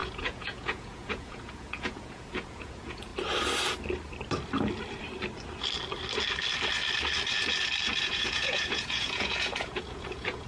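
Close-up eating sounds, with small mouth clicks and a sharp click, as zucchini noodles in pesto are chewed. Then, from about six seconds in, a few seconds of pine nuts pouring out of a bowl and pattering onto the pasta. This pouring is the loudest part.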